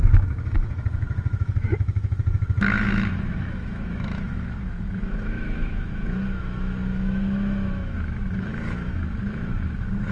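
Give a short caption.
ATV engines revving up and easing off as quads churn through mud and water, with splashing and clatter.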